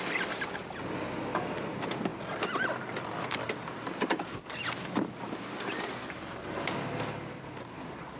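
A car driving slowly, heard from inside the cabin as a steady low hum. A few sharp clicks and knocks come in the middle of the stretch.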